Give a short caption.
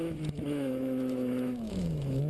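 Front-wheel-drive Mitsubishi Magna V6 sedan racing on a gravel stage, heard from a camera mounted on its body. The engine revs up and drops back over and over as the driver lifts off and gets back on the throttle.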